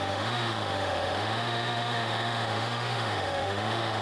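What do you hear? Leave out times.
Remington 46cc two-stroke chainsaw running at full throttle while cutting into a standing tree trunk.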